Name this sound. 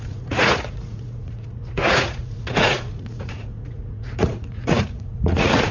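footsteps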